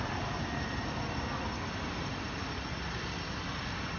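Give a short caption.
Steady low outdoor rumble of background noise, with a faint thin high tone held steady above it.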